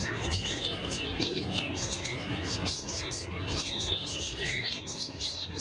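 Many small caged birds chirping at once, a dense and continuous chorus of short high-pitched chirps.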